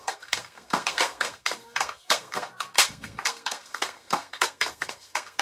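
Hockey stick blade knocking and clacking against the puck on a plastic dryland training pad during a passing drill: sharp, uneven taps about three a second.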